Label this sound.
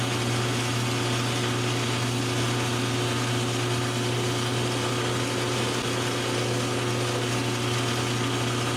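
lathe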